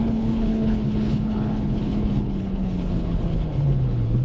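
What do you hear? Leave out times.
Honda Civic FD2 Type R's 2.0-litre i-VTEC four-cylinder engine heard from inside the cabin, worked hard at high revs on a rally stage. Its note rises under power and drops sharply at gear changes.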